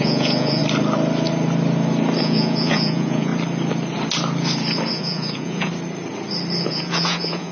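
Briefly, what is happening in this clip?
Close-up hand-eating sounds: chewing, lip smacks and sharp mouth clicks while eating rice and fried chicken, with fingers working food in a styrofoam box. Behind this, insects chirp steadily in short pulsed trills.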